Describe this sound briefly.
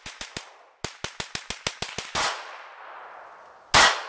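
Handgun gunfire.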